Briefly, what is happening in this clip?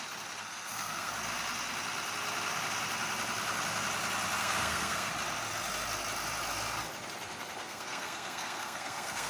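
Heavy truck engine running on a road-building site.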